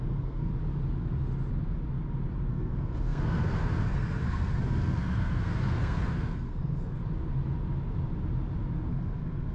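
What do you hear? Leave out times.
Steady low road and engine rumble inside a BMW's cabin at motorway cruising speed.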